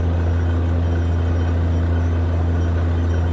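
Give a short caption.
Truck-mounted borewell drilling rig running at a steady load while drilling, a loud constant engine drone with a strong low hum and no change in pace.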